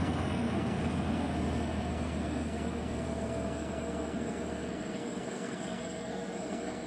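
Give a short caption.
Long Island Rail Road bilevel C3 passenger coaches rolling slowly along the platform, their wheels squealing with thin high steady tones over a low drone.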